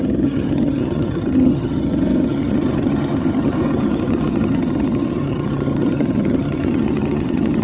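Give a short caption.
Dirt bike engine running under way off-road.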